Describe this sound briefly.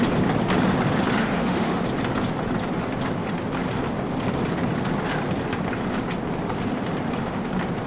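Rain falling steadily on a car's roof and windows, heard from inside the car.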